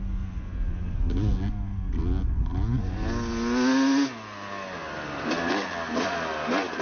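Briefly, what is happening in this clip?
Yamaha YZ250X two-stroke dirt bike engine revving up and down as the bike rides a dirt trail.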